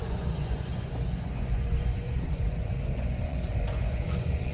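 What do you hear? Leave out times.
Crawler excavator's diesel engine running steadily with a whine on top while it digs.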